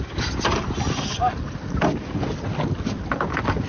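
Wind buffeting the microphone over the rush of sea water around a small fishing boat, with a few short sharp knocks and clicks spread through.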